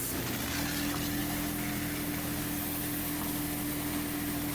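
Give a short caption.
Janilink portable carpet cleaning machine running with a steady motor hum and tone, while the floor wand is worked over carpet.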